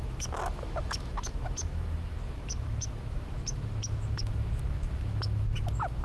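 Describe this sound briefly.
American red squirrel eating seeds.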